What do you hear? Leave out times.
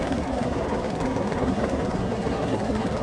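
Baldwin DS44-1000 diesel switcher's engine running steadily under load as it pulls a freight train, heard close from the cab beside the long hood, together with the rumble of its wheels on the rails.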